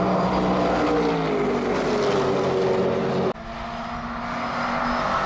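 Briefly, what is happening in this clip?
TVR Griffith's Ford small-block V8, fed by a row of downdraft carburettors, running steadily at idle with an even, unchanging note.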